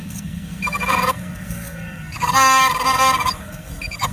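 A sheep bleating twice: a short call about a second in, then a longer call with a wavering, broken pitch from about two and a half seconds in.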